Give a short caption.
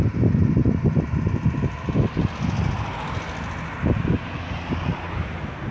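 Wind buffeting the microphone in irregular gusts.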